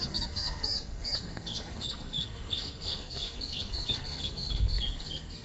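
A bird calling: a run of short, high, arched notes repeated a few times a second, then from about two seconds in a faster series of slightly lower chirping notes.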